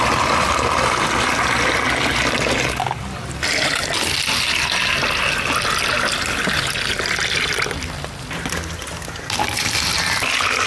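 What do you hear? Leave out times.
Fresh grape juice being poured into a vessel, a steady splashing stream heard in several separate pours. In one pour the pitch slowly rises as the container fills.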